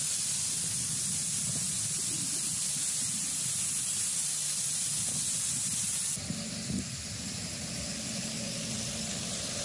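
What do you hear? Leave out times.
Hurricane Elsa's storm wind rushing and buffeting the microphone.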